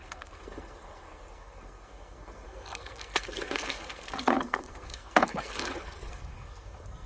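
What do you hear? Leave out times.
Shallow river water sloshing and splashing in short, irregular bursts as hands grope through the mud and water for freshwater mussels.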